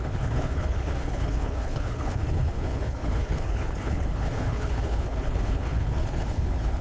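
A Land Rover's engine and road rumble as it drives over a rough, bouldered mountain road, heard from inside the vehicle as a loud, steady low rumble.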